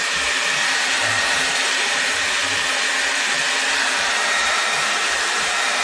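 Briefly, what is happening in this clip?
Handheld hair dryer switched on and blowing steadily: a loud, even rush of air with a thin steady whine. It is heating the adhesive under a camera's leather skin to loosen it.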